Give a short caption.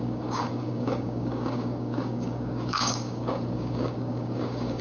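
Potato chips (Lay's Classic) being bitten and chewed: several short crunches.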